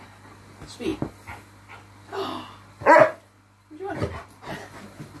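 A large husky-type dog barks once, loudly, about three seconds in, followed about a second later by a shorter, softer whine. Small quiet sounds and a faint low hum lie underneath.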